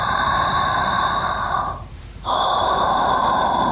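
A man breathing lightly and slowly close to the microphone, in two long breaths; the second begins about two and a half seconds in.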